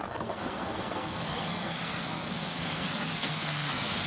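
C-2A Greyhound's twin turboprop engines running as it lands on the carrier deck and takes the arresting wire: a steady propeller drone with a high turbine whine above it.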